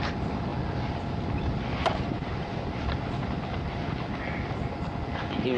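Steady low background rumble with one sharp click about two seconds in; a man's voice starts speaking near the end.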